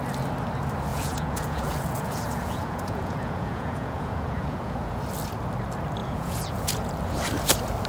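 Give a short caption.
Spey casting with a two-handed fly rod while wading: the fly line swishes through the air and lifts and slaps on the water, heard as scattered short ticks and splashes over a steady low outdoor rumble.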